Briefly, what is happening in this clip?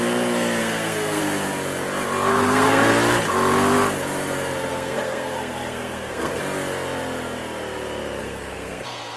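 Yamaha MT-07's parallel-twin engine heard from the rider's seat, its revs climbing and falling again and again with throttle and gear changes.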